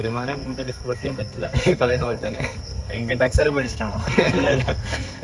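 Conversational speech, with crickets chirring steadily at a high pitch behind it.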